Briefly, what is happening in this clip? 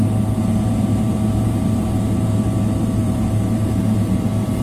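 Loud, steady engine and airflow noise in the cabin of a departing Boeing 777-300ER, its GE90-115B engines giving a low hum under a thin steady whine.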